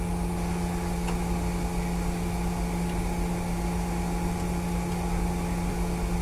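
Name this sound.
machinery hum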